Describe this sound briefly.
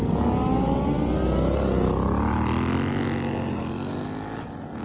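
A group of motorcycles accelerating away one after another, their engine notes overlapping and repeatedly climbing in pitch as they rev up through the gears.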